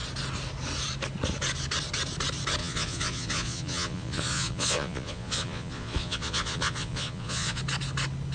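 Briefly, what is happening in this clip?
Imagine Ink marker scribbling back and forth on a colouring-book page: soft, rapid rubbing strokes of the felt tip on paper, with short pauses between bursts of colouring.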